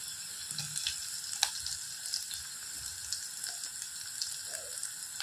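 Chopped garlic and grated ginger sizzling in hot desi ghee in a kadhai: a steady frying hiss with scattered small pops and crackles.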